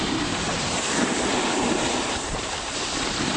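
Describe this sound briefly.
Skis scraping over hard, icy snow through a series of turns.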